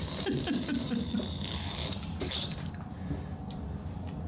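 A woman's soft laughter, a quick run of about five short ha-ha pulses, followed about two and a half seconds in by a brief breathy or slurping sound.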